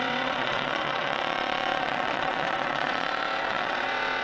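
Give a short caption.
Heavy sandstone slab door grinding and groaning on its stone pivot as it is swung, a continuous rough drone with moaning tones that slide up and down in pitch.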